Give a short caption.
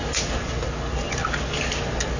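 Eggs being cracked by hand against the rims of metal egg-bread molds: a series of sharp, separate shell clicks and taps.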